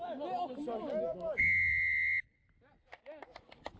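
Referee's whistle blown once, close to the microphone: a single shrill steady blast lasting under a second, about halfway through, after a burst of shouting voices. It stops play at a ruck where a player has gone off his feet.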